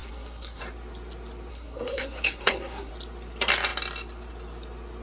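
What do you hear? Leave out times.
Clicks and light clatter of food containers and plastic utensils handled on a table, in three short clusters.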